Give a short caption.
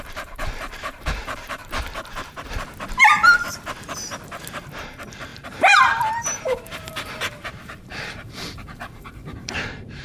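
A dog giving two long wavering cries.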